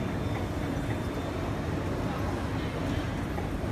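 Shopping-centre ambience: a steady low rumble and hum with indistinct crowd voices.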